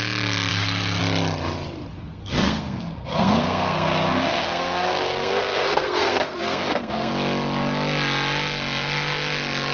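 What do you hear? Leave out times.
Formula Offroad buggy's engine revving hard at full throttle while it climbs a steep dirt hill.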